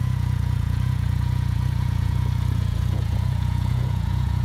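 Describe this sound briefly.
A Yamaha MT-09 Tracer's three-cylinder engine, fitted with an aftermarket Scorpion exhaust, idling steadily in neutral.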